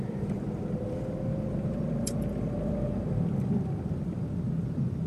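Steady rumble of road and engine noise inside a moving car's cabin, with a swooshing sound that the driver fears is coming from the car.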